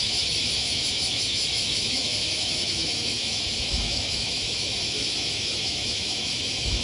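Steady, high-pitched insect drone with no break, and two faint low thumps about four and seven seconds in.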